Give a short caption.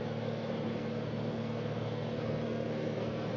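A small plane's engine and propeller in flight, heard from inside the cabin as a loud, steady drone with a constant hum.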